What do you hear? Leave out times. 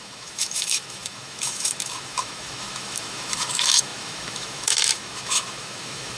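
Handful of small metal parts and tiny capacitors salvaged from hard drives clinking together in a palm as fingers sift through them: scattered light clinks, some single and some in quick little clusters.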